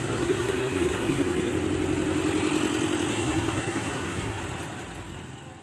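Backhoe loader's diesel engine running as the machine drives past, loudest in the middle and fading as it moves away near the end.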